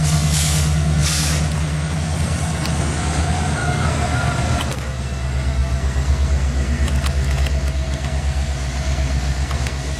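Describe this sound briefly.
Canadian Pacific diesel-electric freight locomotives moving slowly past, their engines giving a steady deep rumble under a thin high whine that slowly falls in pitch.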